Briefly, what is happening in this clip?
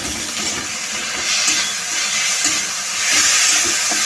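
Chopped onion, tomato and garlic-onion paste sizzling in hot oil in a metal kadai while a metal spatula stirs and scrapes through them.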